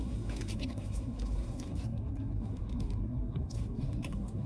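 Chewing and mouth sounds of fast food being eaten, with scattered small clicks and smacks, over a steady low hum inside the car.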